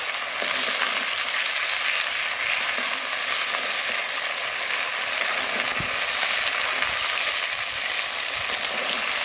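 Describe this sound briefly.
Nalleru (veld grape) stems sizzling in a hot clay pot, with a steady frying hiss as they are stirred with a wooden spatula.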